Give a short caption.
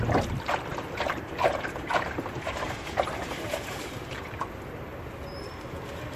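Rainwater that has collected inside a Chevrolet Caprice door running and dripping out of its bottom edge onto the ground.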